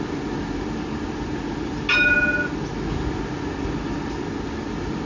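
Steady low hum of a light rail tram standing at the platform, with a single short bell-like ding about one and a half seconds in.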